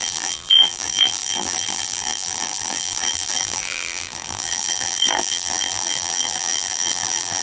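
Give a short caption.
Pestle grinding eggshells in a stone mortar: steady gritty scraping and crunching, with ringing clinks where the pestle knocks the bowl.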